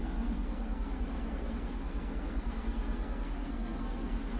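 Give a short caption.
Steady low background rumble.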